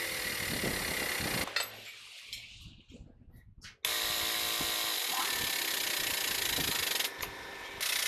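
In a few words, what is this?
hydraulic pump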